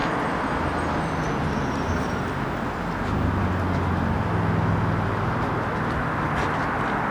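City street traffic: vehicle engines running with a steady hum of road noise.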